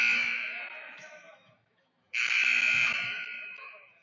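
Gymnasium scoreboard horn sounding twice, two loud buzzer blasts about two seconds apart, each starting abruptly and fading away over a second or so.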